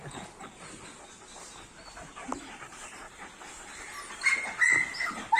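A dog whining in several short, high-pitched cries that begin about three-quarters of the way in, after a quiet stretch.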